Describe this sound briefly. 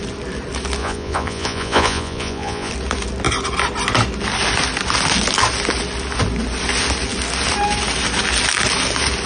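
Bubble wrap and plastic packaging crinkling and rustling as a parcel is cut open with scissors and unwrapped, with scattered snips, tears and sharp clicks.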